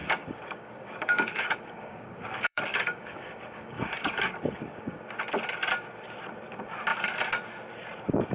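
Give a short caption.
Sewer inspection camera push cable being fed by hand into the sewer line.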